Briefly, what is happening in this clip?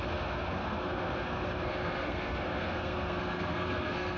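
Leopard 40 catamaran under way under engine power: a steady low drone with wind and water rushing past, unchanging throughout.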